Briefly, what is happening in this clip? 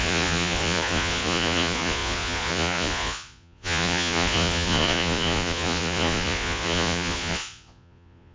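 A steady hissing spray aimed at a Triumph 650 crankshaft.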